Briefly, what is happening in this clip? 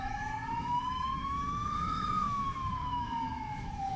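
Emergency sirens of an ambulance and its police motorcycle escort in traffic. A two-tone siren alternates between a high and a low note.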